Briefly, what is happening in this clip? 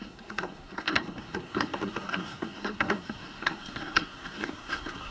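Hard plastic parts of a Rhino-Rack roof-rack leg and clamp being handled and prised apart.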